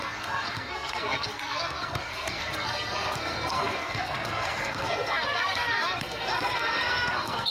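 Many girls' voices calling and shouting over one another on an outdoor basketball court, busiest near the end, with scattered sharp knocks of a basketball being dribbled on the hard court.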